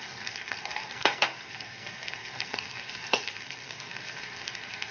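Fried onions with ginger-garlic paste and crushed red chilli sizzling steadily in hot oil in a pan. Two sharp knocks come about one and a half seconds in, and a third a little after three seconds.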